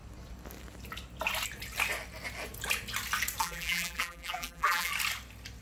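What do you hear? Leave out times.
Water splashing and sloshing in a basin as a newborn monkey is washed by hand, in irregular bursts of splashes.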